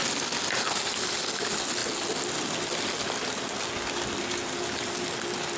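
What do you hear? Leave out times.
Beef, onions and peppers sizzling in soy gravy in a hot iron wok while a wooden spoon stirs them, with a few light scrapes against the pan.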